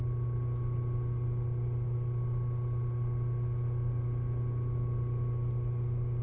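Steady, unchanging electric hum with a few fainter higher tones, with faint small ticks from the thread and metal parts being handled.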